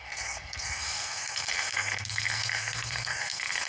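Aerosol spray paint can spraying: a steady hiss broken by many short sputtering crackles.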